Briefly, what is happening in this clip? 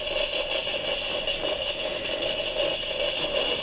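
Spirit box sweeping through radio channels, giving a steady, loud static hiss with a fine, rapid, even pulsing.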